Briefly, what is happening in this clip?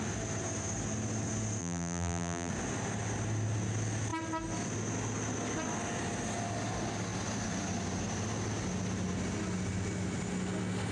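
Philippine National Railways diesel commuter train passing close by: a steady loud run of engine and wheels on the rails.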